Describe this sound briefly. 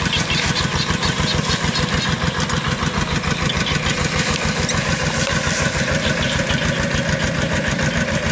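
A small engine running steadily at an even idle, with a fast, regular pulse that does not change.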